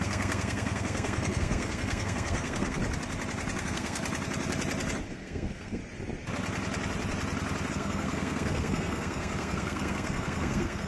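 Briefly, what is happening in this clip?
Multi-head Richpeace quilting and embroidery machine running, its many needle heads stitching quilted fabric with a rapid, even mechanical rattle.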